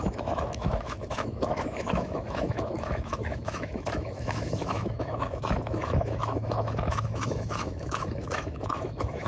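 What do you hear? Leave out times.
A pig slurping and smacking noisily with its snout in a bowl: a steady run of rapid, wet, irregular smacks and clicks, with a few sharper ones standing out.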